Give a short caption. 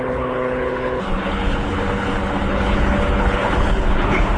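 Engine and propeller of a powered paraglider trike running steadily in flight.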